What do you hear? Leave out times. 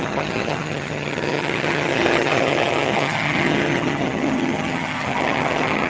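A light helicopter lifting off and climbing away overhead, its turbine engine and rotor running loud and steady at takeoff.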